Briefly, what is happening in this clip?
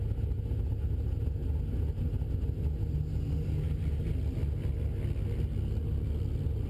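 Off-road sand vehicle engine idling low and steady.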